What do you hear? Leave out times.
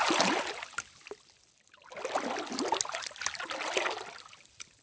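Small birds chirping over outdoor background.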